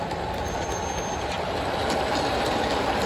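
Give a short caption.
Garden-scale model train running on an outdoor track: a steady rolling and running sound from the locomotive and its wagons on the rails.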